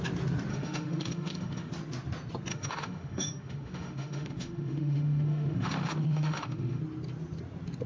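Metal tools and engine parts clinking and scraping, with sharp clicks scattered through, over a steady low hum.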